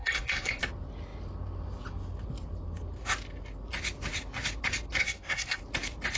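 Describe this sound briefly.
Kitchen knife chopping soft cabbage leaves on a wooden cutting board: runs of quick taps as the blade strikes the board, broken by short pauses between runs.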